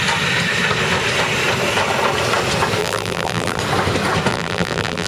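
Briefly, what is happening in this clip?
Steam locomotive and its train of coaches approaching and passing close by, the running noise and hiss growing steadily louder, with sharp clicks from the wheels on the rails as the coaches roll past.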